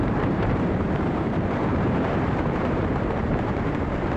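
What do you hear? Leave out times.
Steady wind rumble buffeting the microphone of a phone on a moving motorcycle at highway speed, mixed with the bike's running and road noise.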